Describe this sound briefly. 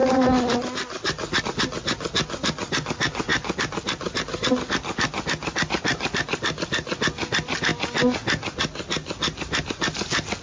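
Honeybees buzzing at a hive that is being smoked, under a fast, even rasping rub.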